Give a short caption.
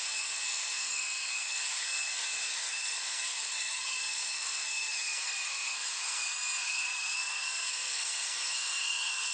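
Handheld electric rotary tool running steadily, spinning a foam buffing pad against a wet, lacquered burl-wood trim panel. It gives a steady high whine that wavers slightly now and then, over the rub of the pad on the wood.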